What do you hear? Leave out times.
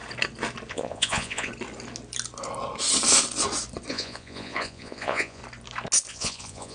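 Close-miked mouth sounds of eating saucy cheese mi goreng noodles: steady wet, sticky chewing with many small clicks.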